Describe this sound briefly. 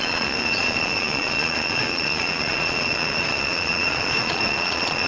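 Insect chorus droning in one steady, unbroken high-pitched whine over a background hiss.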